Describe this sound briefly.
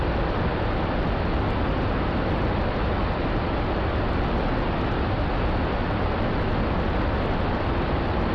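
Waterfall in spate, heavy muddy water crashing down over a rock ledge: a loud, steady rush of falling water with a deep rumble underneath.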